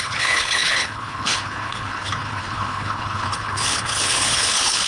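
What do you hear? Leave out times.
Wood being worked on a lathe.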